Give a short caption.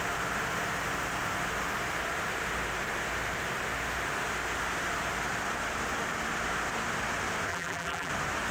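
Automatic tunnel car wash running: a steady hiss of spraying water and chemical over the rumble of its pumps and motors.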